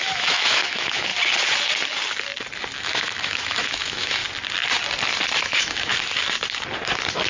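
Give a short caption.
Clear plastic packing bag crinkling and crackling in quick irregular bursts as it is handled, folded and pressed closed around a soft toy.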